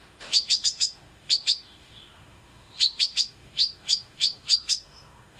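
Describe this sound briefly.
Female kolibri kelapa sunbird calling hard in bursts of sharp, high chirps, each burst a quick string of notes, some run together fast like a trill, with short pauses between bursts.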